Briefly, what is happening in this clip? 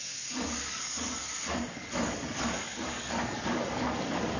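VR Class Tk3 steam locomotive.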